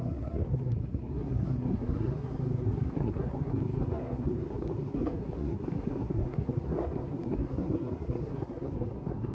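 Steady low rumble of a vehicle's engine and road noise while driving along.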